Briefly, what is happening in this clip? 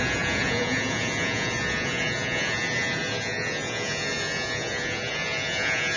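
Electric hair clipper running with a steady buzz.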